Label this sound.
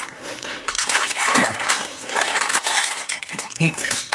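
metal debris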